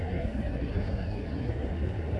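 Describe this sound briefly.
Steady low rumble of vehicle engines idling.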